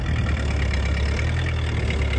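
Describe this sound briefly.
Case 1845C skid-steer loader's diesel engine running steadily under load as the machine works, its pitch shifting a little at times.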